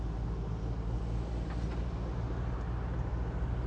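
VW 8-150 Delivery light truck's diesel engine running steadily while driving, with road and tyre noise, heard from inside the cab.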